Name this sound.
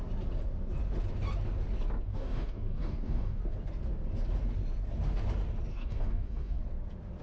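excavator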